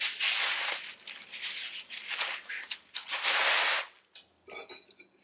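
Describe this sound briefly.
Metal parts being handled on a steel workbench: steel brackets and an aluminium-shrouded AC condenser clinking, clanking and scraping in irregular bursts.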